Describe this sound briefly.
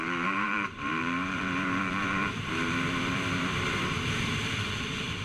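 Suzuki RM-Z250 four-stroke single-cylinder dirt bike engine revving hard and shifting up through the gears in three long pulls, with the throttle eased off between them.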